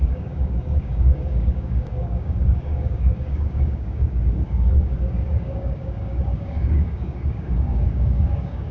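Underground train running, heard from inside the carriage: a steady low rumble with a faint thin whine running through it.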